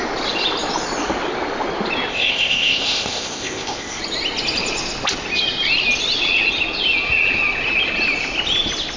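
Songbirds singing over a steady rushing outdoor noise, with one sharp click about halfway through. The rushing noise falls away near the end, leaving it much quieter.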